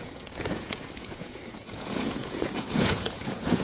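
A frightened cat under a blanket growling low, the defensive growl of a scared cat being held. Blanket cloth rustles under the hands, and a sharp, sudden noise comes about three seconds in.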